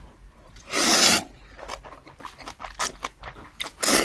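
A person slurping instant ramen noodles, in two long noisy slurps: one about a second in and one near the end, with quieter chewing between them.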